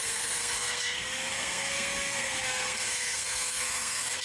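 Angle grinder running free at full speed with a steady high whine, while a circular saw cuts through wood in two bursts, one at the start and another about three seconds in. The tools run without bogging down on the Ford F-150 Lightning's bed-outlet power.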